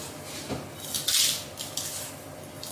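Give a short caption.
Gloved hands scooping cake crumbs from a glass bowl and pressing them onto a cream-coated cake.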